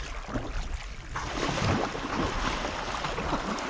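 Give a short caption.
Sea water splashing and rushing as a pod of dolphins breaks the surface right beside a kayak.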